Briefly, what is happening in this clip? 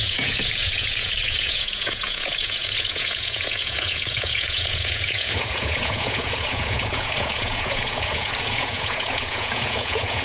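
Beef brain pieces deep-frying in a pan of hot oil: a steady sizzle, with a few light taps of a metal spatula as the pieces are turned.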